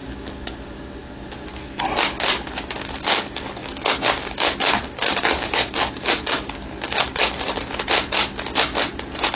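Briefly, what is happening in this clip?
Meffert's 4x4 puzzle cube being turned by hand: quick runs of sharp plastic clicks as its layers snap round.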